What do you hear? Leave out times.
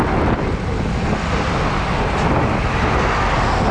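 Steady rushing wind noise on a GoPro's microphone while riding a road bike.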